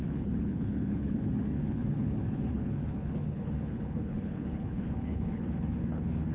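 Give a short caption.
Steady low rumble of engine and road noise heard from inside the cabin of a moving car.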